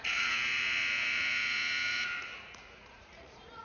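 Indoor arena scoreboard buzzer sounding as the game clock runs out to zero. It is a loud, steady, harsh tone that starts abruptly and cuts off after about two seconds.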